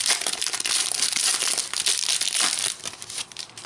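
Foil wrapper of a Topps Mega Match Attax trading-card pack being torn open and crinkled as the cards are pulled out. The crackling fades out about two and a half seconds in.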